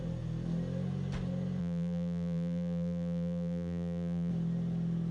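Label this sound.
car engine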